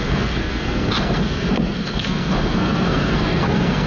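Wind buffeting the microphone and road rumble while riding a bicycle, a steady noise with a few sharp clicks in the first half.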